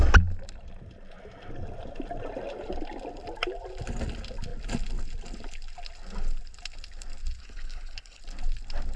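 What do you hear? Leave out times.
Underwater sound of a diver swimming with a speargun: steady water noise with scattered sharp knocks and clicks.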